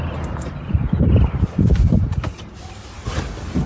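Irregular low bumps and rustles from a handheld phone being moved around inside a car, loudest between about one and two and a half seconds in.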